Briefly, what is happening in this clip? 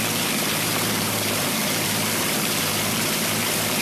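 Propeller-driven vintage warbird piston engines running loudly on the ground during an engine run, with a low note that beats on and off.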